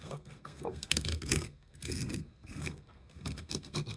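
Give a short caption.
Fillet knife scraping and cutting into a crappie's scaly skin and flesh on a wooden board, in a run of short, irregular strokes.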